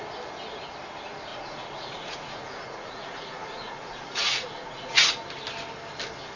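Handling noise from an amplifier circuit board being moved about on a table: two short scraping knocks about four and a half seconds in, then a few light clicks. Faint birds chirp in the background.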